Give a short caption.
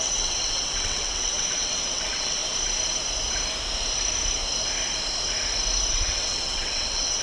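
Tropical forest insect chorus: several insects shrilling steadily at high pitch.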